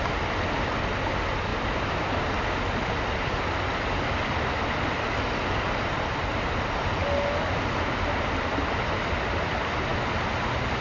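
Steady rush of river water flowing over rocks, with a low rumble underneath.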